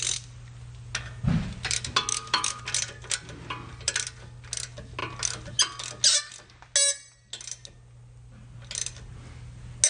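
Hand ratchet clicking in short, irregular strokes as a bolt is turned, with a quick run of clicks about seven seconds in.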